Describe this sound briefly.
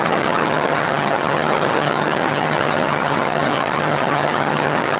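Heavy rain falling steadily: an even hiss of countless drops with faint scattered ticks of single drops, without change throughout.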